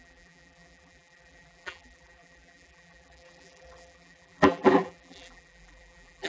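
A glass jar set down on a wooden table: a loud double knock a little past halfway, with a light click before it and another sharp clack near the end as kitchen utensils are put down.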